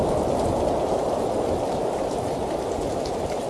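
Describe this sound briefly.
Rain falling steadily: a dense, even hiss with scattered sharp ticks of individual drops.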